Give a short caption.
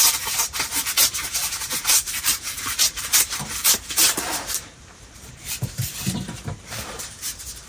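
Dry kindling being handled and laid into a small wood stove's firebox.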